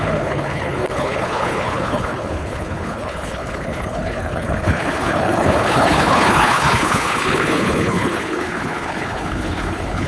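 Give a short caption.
Volvo FH460 tractor unit's six-cylinder diesel driving round, its engine note rising and falling and swelling as the truck comes close.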